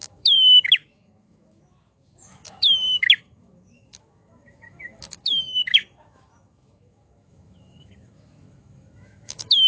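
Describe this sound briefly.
Caged prenjak klawu calling loudly and repeatedly.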